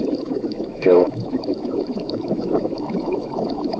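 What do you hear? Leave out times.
Reversed, remixed speech fragments from an ITC 'necrophonic' sound bank.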